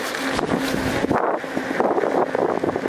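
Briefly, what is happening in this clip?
Wind buffeting the microphone of a moving mountain bike, with the bike's tyres rolling over grooved concrete and scattered knocks from bumps.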